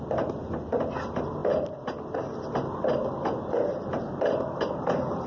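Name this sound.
footfalls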